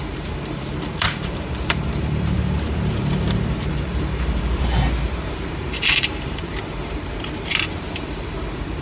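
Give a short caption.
Plastic bottom cover of an Acer Aspire 3 laptop being pressed back onto the chassis by hand, its retaining clips snapping into place in scattered sharp clicks over a low rubbing and handling noise.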